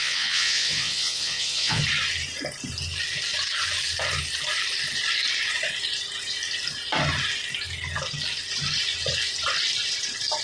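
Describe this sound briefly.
Eggplant tempura deep-frying in hot oil in a wok.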